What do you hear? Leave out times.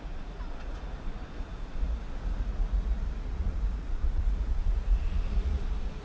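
Wind buffeting the microphone.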